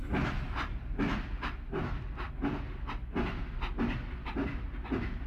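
Steam locomotive chugging: a steady chuff about twice a second over a low rumble. It cuts off suddenly near the end.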